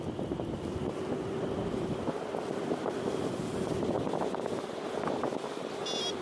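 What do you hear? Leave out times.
Wind rushing and buffeting over the microphone in flight on a paraglider.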